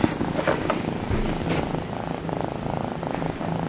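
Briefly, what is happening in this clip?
A domestic cat purring faintly and steadily.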